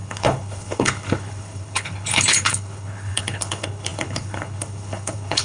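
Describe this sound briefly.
Irregular light clicks and taps of small plastic kit parts and a screwdriver being handled while screws are fitted into an RC car kit part, over a steady low hum.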